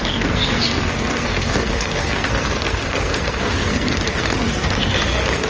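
Steady rain falling on the clear roof panels overhead, with a few short bird chirps.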